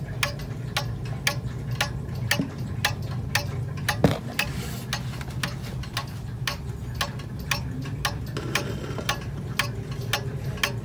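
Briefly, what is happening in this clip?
Antique Girod art deco wall clock's mechanical pendulum movement ticking steadily.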